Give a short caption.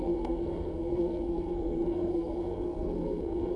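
Riding noise on a bicycle: wind rumbling on the microphone under a steady hum.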